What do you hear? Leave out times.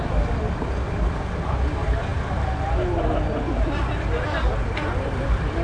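Several people talking at once in the background, overlapping chatter with no single clear voice, over a steady low rumble.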